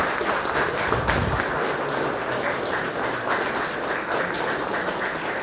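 Audience applauding steadily, many hands clapping at the end of an acceptance speech.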